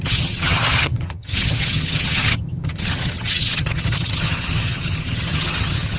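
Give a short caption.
Sandpaper rubbed by hand over the steel head of a sledgehammer, a steady dry rasping that stops briefly a few times.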